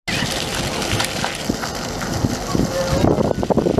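Water jets of a splash-pad fountain spraying and splattering onto wet pavement, with children's voices and shouts coming in near the end.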